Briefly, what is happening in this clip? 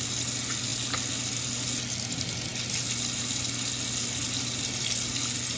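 Kitchen faucet running a steady stream into a stainless steel sink, the water splashing over raw chicken pieces as they are rinsed by hand.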